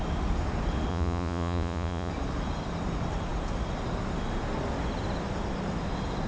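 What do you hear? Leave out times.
Outdoor night ambience.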